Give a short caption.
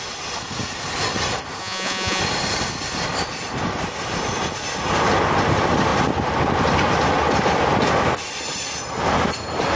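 Northwestern Pacific diesel locomotives rolling past at low speed, engines running, with wheels squealing on the rails.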